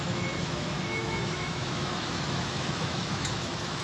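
Steady city street traffic noise, an even rumble with a few faint steady tones. Near the end, a run of quick, faint, high ticks begins.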